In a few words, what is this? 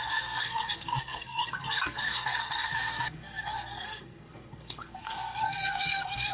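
stirring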